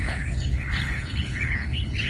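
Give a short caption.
Several songbirds chirping and singing.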